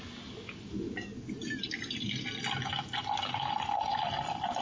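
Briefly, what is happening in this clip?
A few sharp clinks of glasses and dishes.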